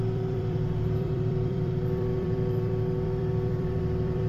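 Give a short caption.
Farm tractor's engine running steadily under load at a constant pitch, heard from inside the cab as a continuous drone.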